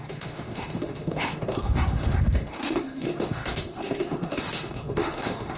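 Small dogs' claws clicking and tapping on a hard floor as toy poodles scamper and play, with a few short dog vocal sounds mixed in.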